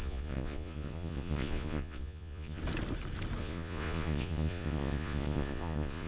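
Mountain bike riding down a dirt trail: wind rushing over the action camera's microphone and tyres rumbling on the dirt, with scattered clicks and rattles from the bike.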